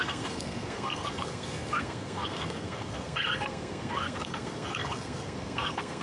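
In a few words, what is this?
parakeet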